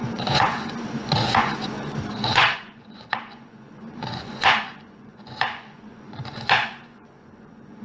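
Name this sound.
knife chopping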